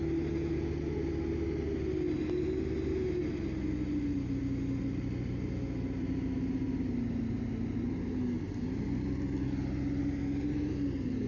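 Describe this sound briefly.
Manitou MLT741-120 LSU telehandler's diesel engine working while loading manure, its revs rising and falling as it drives and lifts, with steady stretches in between.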